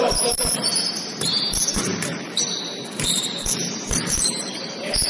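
A basketball bouncing on a hardwood gym court, about ten uneven thuds, mixed with short high-pitched squeaks of sneakers on the floor.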